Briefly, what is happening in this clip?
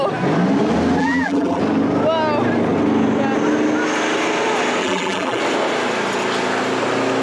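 Tank engine running steadily as the tank drives along, with the noise of its tracks, heard from on top of the hull. The engine note shifts up and down several times.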